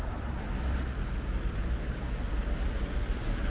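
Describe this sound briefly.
Street traffic: a road vehicle passes.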